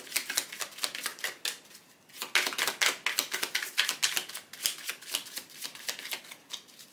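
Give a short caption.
A deck of oracle cards being shuffled by hand.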